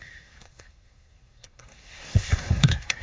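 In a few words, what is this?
handling noise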